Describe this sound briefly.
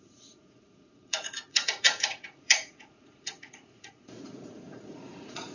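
Scattered sharp metal clicks and clinks as a steel mounting bracket is fitted and its screws are set in and driven with a screwdriver.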